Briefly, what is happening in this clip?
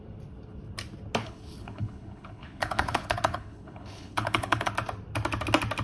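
Fast typing on a mechanical keyboard with Zeal Clickiez switches in clicky mode, in a plastic BBOX60 case: a dense stream of clicky keystrokes.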